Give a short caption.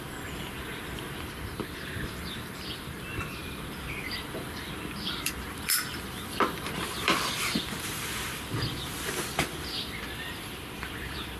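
Lighter clicking a few times as a tobacco pipe is lit.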